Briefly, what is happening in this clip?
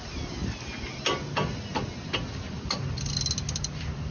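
Hand socket ratchet clicking as it is worked on a front brake caliper bolt.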